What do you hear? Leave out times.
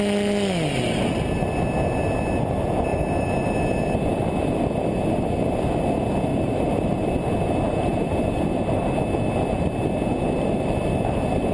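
A radio-controlled model plane's motor and propeller run at a steady whine.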